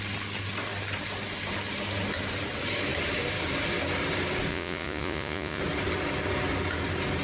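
Spice paste and chopped food sizzling in a hot stainless steel wok while a spatula stirs and scrapes through it, with a few sharp knocks of the spatula against the wok.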